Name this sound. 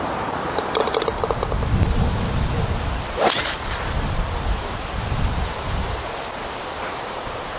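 golf putt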